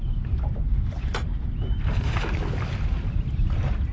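Wind rumbling on the microphone and water lapping against the hull of a bass boat. There is one sharp click a little over a second in, then a hiss for about a second and a half from the middle.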